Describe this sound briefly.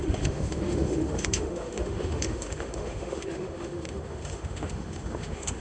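Wind rumbling on the microphone of a camera carried while walking, with scattered light clicks and clinks from footsteps and handling.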